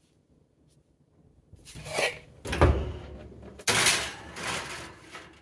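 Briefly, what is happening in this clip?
A run of knocks, clinks and rustling from kitchen utensils, bowls and a plastic piping bag being handled on a countertop, with short pauses between.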